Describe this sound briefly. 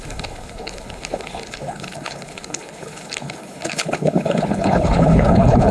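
Underwater bubbling from a scuba diver's regulator exhaust as the diver breathes out.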